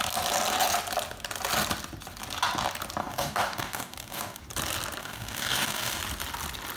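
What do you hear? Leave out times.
Thin protective plastic film being peeled off a clear plastic face shield and handled, crinkling and crackling in irregular bursts.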